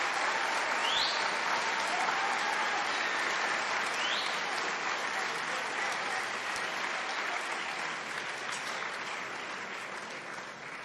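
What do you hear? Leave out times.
Theatre audience applauding, with a few voices calling out over the clapping.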